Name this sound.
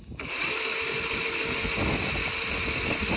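RC car motor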